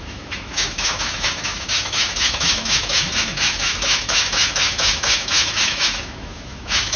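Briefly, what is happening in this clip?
Fingers rubbing briskly through a person's hair on the scalp during a head massage, a fast, even scratchy rustle.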